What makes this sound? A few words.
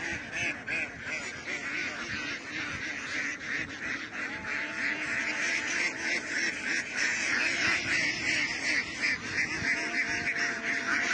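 duck flock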